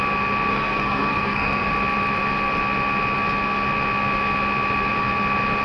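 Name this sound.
electrical hum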